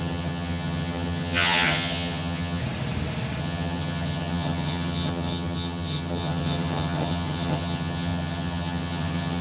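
School bus air brakes releasing a single sharp hiss about one and a half seconds in, over the low steady rumble of idling engines.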